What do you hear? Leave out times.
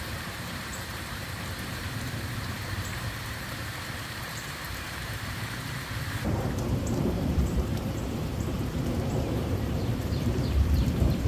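Heavy rain falling steadily on the garden.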